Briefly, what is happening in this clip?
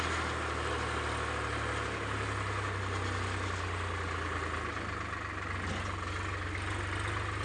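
Farm tractor's diesel engine running steadily under way, heard from the driver's seat: a low engine drone with a thin, steady high whine over it.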